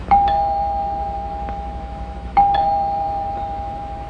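Two-tone door chime sounding twice, a higher note followed by a lower ding-dong, each ringing on and fading slowly.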